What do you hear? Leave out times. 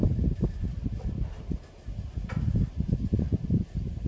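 Footsteps crunching over fallen plaster and rubble on a debris-strewn floor: a run of irregular heavy steps with occasional sharp cracks.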